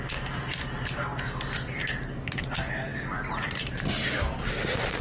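Handling noise: scattered small clicks and taps as the phone is moved about, over a faint steady low hum, with a quick run of louder clicks near the end.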